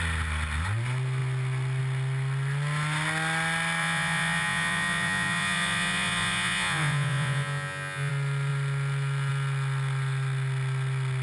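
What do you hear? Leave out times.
Nitro glow engine of a Big Stik 60 RC airplane, heard from a camera mounted on the plane, running in flight.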